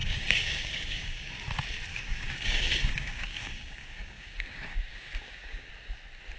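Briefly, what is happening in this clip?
Skis scraping and hissing over groomed snow during a downhill run, with wind rumbling on the GoPro's microphone.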